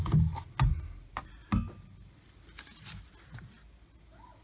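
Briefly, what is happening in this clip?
A plastic engine coil cover being pulled off its push-in mounting studs.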